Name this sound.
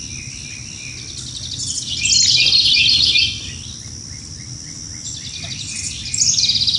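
bird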